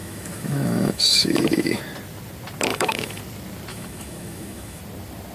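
A mostly quiet room, with a brief low murmur from a man's voice between about a half and one and a half seconds in and a short burst of clicking from the hard plastic 3D print being handled about two and a half seconds in.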